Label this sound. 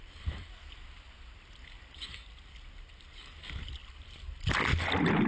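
splash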